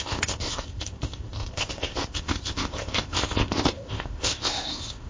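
Small scissors cutting along the edge of a paper envelope to open it: a quick, irregular run of many short snips and paper rasps.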